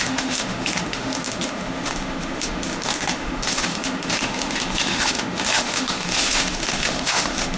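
Panini Prizm Draft Picks trading card pack being torn open, its shiny wrapper crinkling and crackling in the hands in an irregular run, with the loudest crackle near the end.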